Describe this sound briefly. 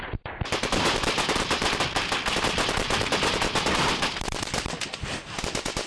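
Browning M2 .50-calibre heavy machine gun firing long automatic bursts, with short breaks between them, at propane and oxygen tanks that burst into fireballs.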